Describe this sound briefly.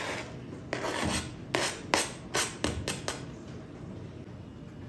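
Knife blade scraping chopped dill off a plastic cutting board into a glass bowl. Three longer scrapes come first.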